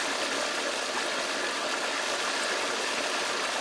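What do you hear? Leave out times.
Food processor motor running steadily, pureeing cooked cauliflower into a creamy alfredo sauce.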